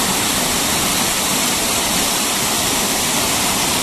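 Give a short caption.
Small mountain stream running and splashing down over rocks in little cascades, a steady sound of flowing water.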